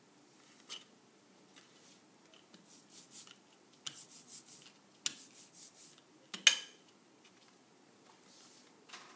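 Printmaking tools being handled at a table: a rubber brayer rolled back and forth in a series of short strokes, then a sharp clack about six and a half seconds in, the loudest sound, as something is set down hard.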